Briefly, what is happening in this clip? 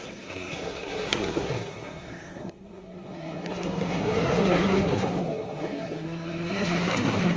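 Ford F-150 pickup driving on a dirt track, its engine running steadily and growing louder as the truck comes close.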